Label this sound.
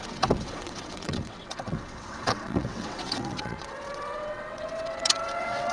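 warning siren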